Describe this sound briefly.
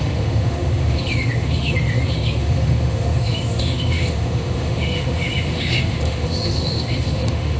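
Pet parrots (cockatiels and budgies) chirping softly in short, scattered calls over a steady low hum.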